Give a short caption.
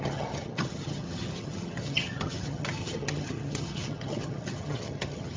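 Hands working a ball of soft yeasted bread dough on a floured stone countertop: faint rustling, patting and pressing.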